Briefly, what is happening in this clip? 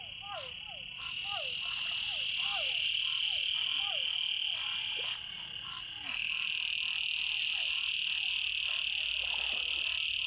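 Chorus of frogs and toads calling from flood water after heavy rain.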